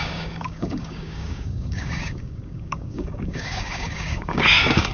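Water sloshing against a kayak hull with wind on the microphone, in repeated washes, the loudest one near the end.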